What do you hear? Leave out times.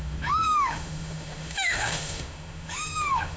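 Young kittens mewing.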